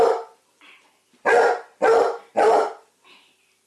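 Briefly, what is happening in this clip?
Basset hound barking.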